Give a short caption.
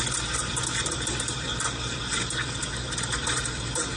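Gaggia Classic Pro steam wand steaming milk in a stainless steel pitcher: irregular sputtering and crackling as the wand tip draws air into the milk.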